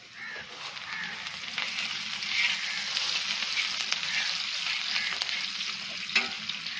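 Sliced onions sizzling as they fry in hot ghee in a large iron karahi, stirred with a long-handled metal ladle that scrapes and clicks against the pan. One sharper knock comes about two-thirds of the way through.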